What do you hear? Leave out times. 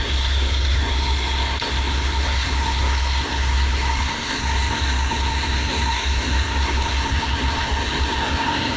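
Anet A8 3D printer running.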